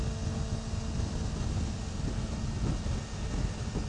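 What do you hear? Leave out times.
Wind rushing over the microphone while riding a Yamaha YZF600R sport bike at a steady speed, over the even hum of its inline-four engine.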